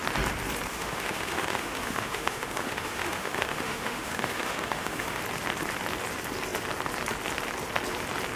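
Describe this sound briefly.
Steady rain falling on wet pavement and stone steps, a dense patter of small drop ticks.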